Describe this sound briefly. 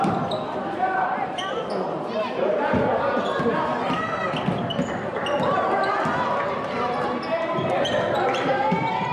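A basketball being dribbled on a hardwood gym floor during live play, with many overlapping voices of players and spectators carrying through a large, reverberant gymnasium.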